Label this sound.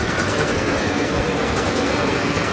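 steam train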